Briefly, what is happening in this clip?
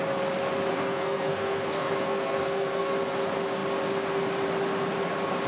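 UV coating production line running: a steady whirring machine noise with a constant two-tone hum underneath, unchanged throughout.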